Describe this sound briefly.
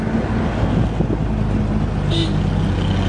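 Vehicle engine running and road noise heard from inside a moving vehicle.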